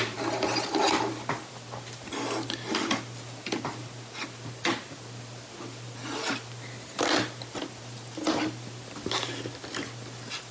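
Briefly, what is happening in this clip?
Plastic LEGO brick stands set down on a tabletop one after another: several sharp clicks and knocks.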